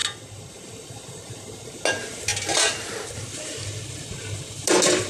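A few clinks and knocks of metal kitchenware, a saucepan and conical strainer against a stainless steel mixing bowl: two sharp knocks about two and two and a half seconds in, and a louder short rattle near the end.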